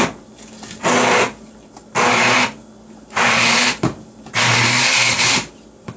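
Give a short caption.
Electric immersion hand blender pureeing cooked pinto beans in their cooking liquid inside a plastic container.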